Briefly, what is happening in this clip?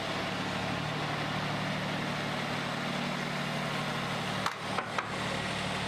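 Wood-Mizer LT40 Wide portable sawmill's engine running steadily.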